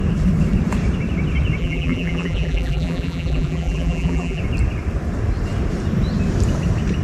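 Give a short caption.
Steady low wind rumble on the microphone. Above it, a high, rapid animal trill repeats several times.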